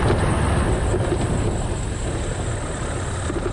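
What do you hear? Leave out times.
Toyota LandCruiser 200 series driving along a dirt bush track.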